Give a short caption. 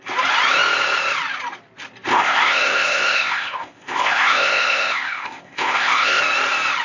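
Handi Quilter longarm quilting machine stitching automatically under Pro Stitcher computer control.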